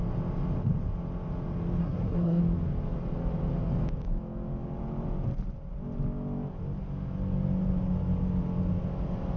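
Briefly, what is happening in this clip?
A car engine running at highway speed with road rumble, heard from inside the cabin. Its note shifts in pitch now and then as the car speeds up and eases off.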